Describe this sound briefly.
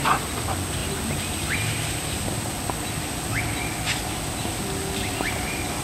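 Two dogs pausing between bouts of play-wrestling.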